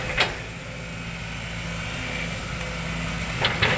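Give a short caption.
Sumitomo hydraulic excavator's diesel engine running steadily under load as it pushes over an oil palm tree.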